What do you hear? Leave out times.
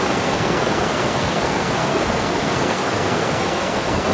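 River in flash flood, a muddy torrent carrying driftwood and debris, rushing with a loud, steady wash of water noise.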